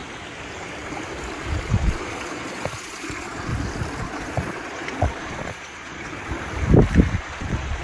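Gerringong Creek's water sliding over the rock lip at the top of Gerringong Falls, a steady rushing sound. A few low thumps of wind buffeting the microphone break in, the loudest about seven seconds in and another just before the end.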